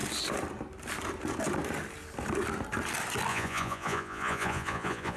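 Cardboard box being handled and opened: flaps scraping and knocking, with plastic wrapping crinkling as a hand reaches in for a bagged air filter. Irregular clicks and rustles with no steady rhythm.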